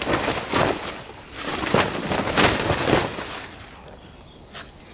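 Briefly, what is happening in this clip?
Small birds chirping and calling throughout, over bursts of rustling and handling noise from a tarp shelter being taken down.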